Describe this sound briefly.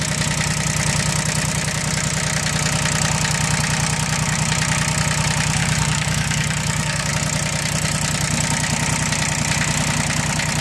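Yanmar YM1602's three-cylinder diesel engine, just started, idling steadily.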